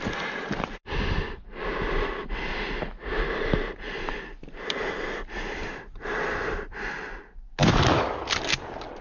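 A hunter breathes heavily and fast right at the microphone, with an audible rush on each breath in and out. About seven and a half seconds in, a shotgun fires a slug with one loud, sharp report, and a few quick sharp clicks follow it.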